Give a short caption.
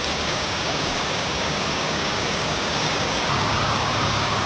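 Heavy rain falling.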